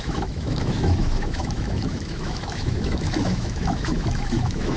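Wind buffeting the action camera's microphone in a steady low rumble, with choppy waves splashing against a small outrigger boat's hull.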